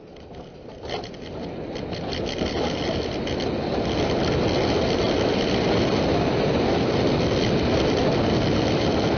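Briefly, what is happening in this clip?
Roller coaster train running along its track.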